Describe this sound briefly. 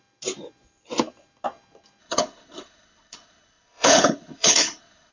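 Scattered small clicks and scrapes of a metal pick working under a rear window trim molding, probing for the retaining clips.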